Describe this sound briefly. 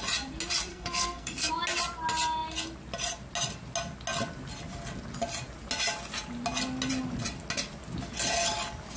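A spoon scraping and clinking against a metal pan in a quick, irregular run of scrapes and knocks, as a sautéed pork mixture is scraped out into a pot of boiled mung beans.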